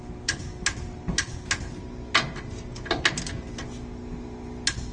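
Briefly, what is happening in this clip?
Socket wrench on an extension tightening the nut of an aluminium busbar clamp connector: irregular sharp metallic clicks, sometimes in quick pairs, over a steady low hum.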